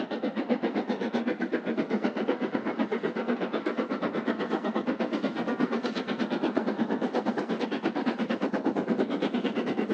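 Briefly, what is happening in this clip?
Three-cylinder LMS Jubilee class 4-6-0 steam locomotive approaching and working hard, its exhaust beats coming in a rapid, steady stream.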